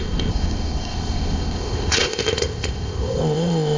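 A single shot from a BB gun about two seconds in: one sharp crack, followed by a few faint clicks.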